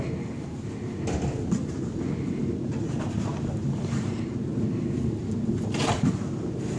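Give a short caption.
Snow shovel scraping and scooping through snow over a steady low background noise.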